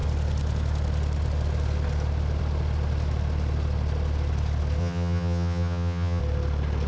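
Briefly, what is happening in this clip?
Ford 3600 tractor's three-cylinder engine running steadily under load, driving a bush hog rotary cutter through heavy overgrown grass.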